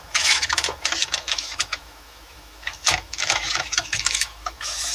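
Plastic trim surround being fitted around a car stereo in the dash: a run of light plastic clicks and rattles, with one sharp click about three seconds in as it is pressed into place.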